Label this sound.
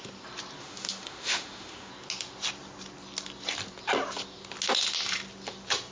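slime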